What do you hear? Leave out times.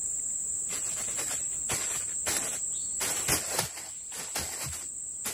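Steady high-pitched drone of forest insects, with scattered short clicks and rustles from close handling.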